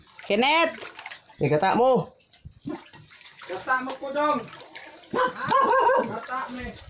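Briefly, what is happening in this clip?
Indistinct voices, with water sloshing as pieces of meat are washed by hand in a basin.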